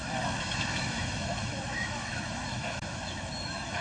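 Outdoor ambience from a beach news report: a steady rushing din with faint distant voices in it, cutting in abruptly at the start.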